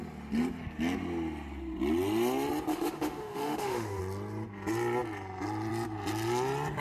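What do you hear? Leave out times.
Volkswagen Beetle 1200cc air-cooled flat-four revving hard as the car approaches and passes, its pitch climbing and falling through long pulls. Later come many quick revs up and down, with short drops in power, as the car slides across the grass.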